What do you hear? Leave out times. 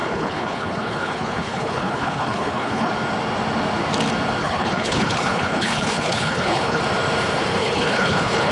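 Class 60 diesel locomotive with its Mirrlees eight-cylinder engine running as it hauls a hopper train slowly past, its sound growing steadily louder as it draws level. A steady whine sits over the engine noise for the first two-thirds.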